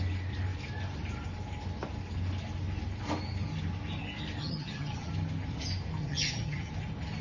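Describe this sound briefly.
A wet kitten being washed by hand at a metal sink: water dripping and trickling with faint high chirping squeaks and a few sharp clicks.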